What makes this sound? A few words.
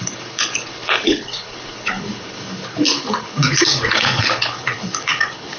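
keyboard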